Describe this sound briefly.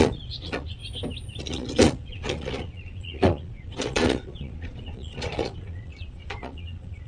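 Birds chirping.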